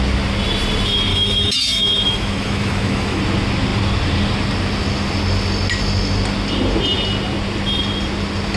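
Steel spatula scraping and chopping a potato patty on a flat iron griddle (tawa), with a ringing metal clink about two seconds in and lighter clinks later, over a steady background hum.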